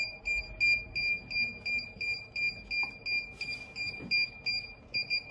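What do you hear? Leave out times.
DJI RC remote controller beeping in linking mode while pairing with a DJI Mini 3 Pro.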